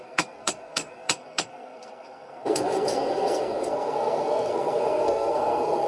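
Hand hammer striking red-hot steel for a Yakut knife blade on an anvil, six sharp ringing blows about three a second, stopping after a second and a half. From a bit before the middle a steady rushing noise of the forge takes over while the blade reheats, with a few light clinks and renewed hammer blows right at the end.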